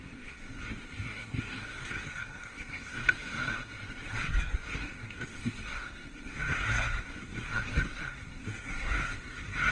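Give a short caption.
Wind buffeting an action camera's microphone together with the steady hiss and scrape of snowboards carving through packed snow.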